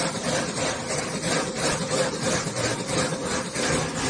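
Machinery running: a steady hum with an uneven pulsing of about three or four beats a second.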